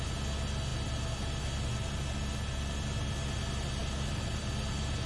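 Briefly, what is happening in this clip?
Airbus helicopter's turbine and rotor noise heard inside the cockpit in cruise flight.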